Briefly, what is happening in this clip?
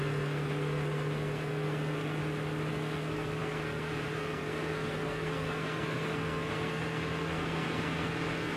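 The 1275cc A-series four-cylinder engine of a modified Austin-Healey Sprite, heard from inside the cabin while it laps a wet circuit.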